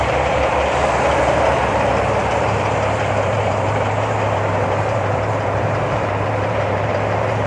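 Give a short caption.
Heavy diesel engine idling steadily, a continuous low hum under a broad rumble.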